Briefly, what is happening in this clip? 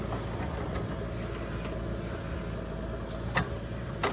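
JCB 3DX backhoe loader's diesel engine running steadily under hydraulic load while the backhoe bucket digs into soil and dry grass, with scattered sharp knocks and scrapes as the bucket strikes the ground and stones.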